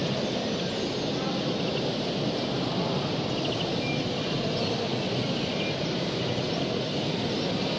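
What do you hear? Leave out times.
Steady, dense din of a hall full of caged songbirds, many chirping and calling at once and blending into a continuous wash.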